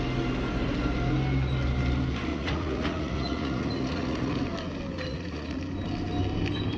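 A heavy truck running: a steady engine drone with a whine that slides down and back up in pitch, and scattered knocks and rattles. It cuts off suddenly near the end.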